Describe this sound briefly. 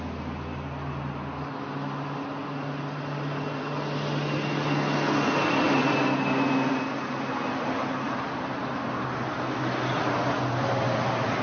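Road traffic: cars and vans passing in several swells of tyre and engine noise over a steady hum.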